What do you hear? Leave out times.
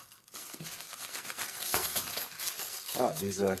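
Small metal GX12 circular connectors jingling and clinking against each other inside plastic bags as they are handled, with plastic crinkling.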